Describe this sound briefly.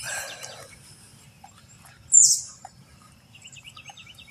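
Outdoor ambience with birds calling.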